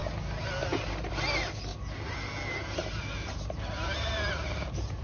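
Small electric drive motor and gearbox of a homemade RC pickup truck whining as it crawls, the whine rising and falling in pitch twice as the throttle is worked, over a steady low hum.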